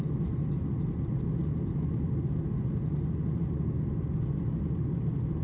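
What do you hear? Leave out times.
Steady low drone of a Boeing 737-800's CFM56-7B engines and rushing air, heard inside the passenger cabin during the climb after takeoff.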